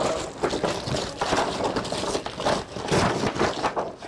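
Glossy paper catalogue sheets and plastic wrapping crinkling and rustling as they are handled, a dense run of crackles.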